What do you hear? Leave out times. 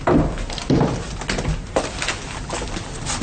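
Footsteps on a hard floor in a small room.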